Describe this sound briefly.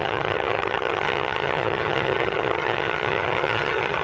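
Eurocopter EC130 helicopter hovering close by, its turbine engine and rotors running steadily.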